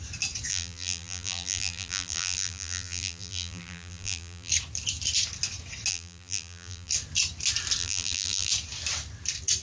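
Irregular small metallic clicks and scratches of a pull-chain lamp socket being worked apart by hand. The ticks come several times a second, some louder than others.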